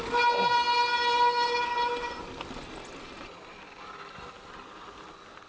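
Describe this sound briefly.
Mountain bike disc brake squealing under braking on a wet, slippery trail.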